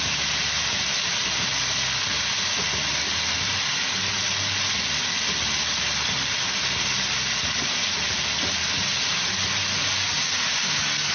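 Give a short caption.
Chicken and shiitake mushrooms sizzling steadily in a hot wok over a gas flame, with a low rumble underneath.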